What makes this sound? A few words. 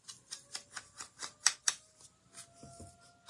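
ink dauber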